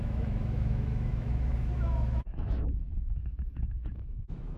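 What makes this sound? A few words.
vehicle engine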